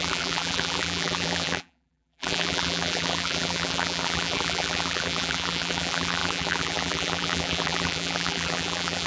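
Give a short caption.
Cordless impact wrench hammering on a rusty strut shaft nut while the shaft is held with locking pliers. It runs in three bursts.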